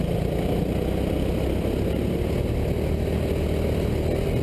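Go-kart engine heard from the kart itself, running fairly steadily as it laps the track.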